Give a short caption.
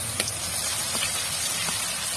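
Sliced onions frying in hot mustard oil in an aluminium kadai.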